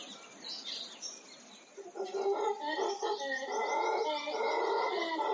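Rainforest dawn chorus: birds chirping, then a little over one and a half seconds in, a dense chorus of lower animal calls joins in and keeps getting louder.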